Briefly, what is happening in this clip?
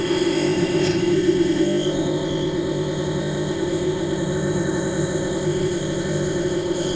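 A model submarine's electric drive motor runs with a steady whine.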